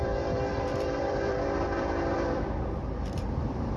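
Locomotive air horn sounding one long blast of several tones at once, lasting about two and a half seconds and then fading, from the lead unit of an approaching freight train. A low rumble runs underneath.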